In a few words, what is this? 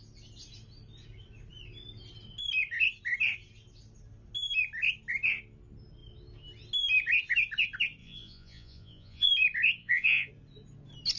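magpie-robin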